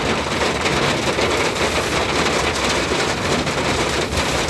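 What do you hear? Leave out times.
Steady rain falling on a car's roof and windshield, heard from inside the cabin, with the wet road and running car beneath it.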